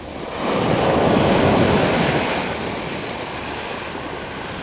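Sea surf on a pebble beach: a small wave breaks and washes up over the shingle, swelling about a second in and then slowly ebbing back.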